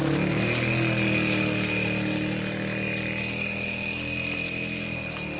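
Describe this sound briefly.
A small engine running, its pitch wavering over a steady high whine.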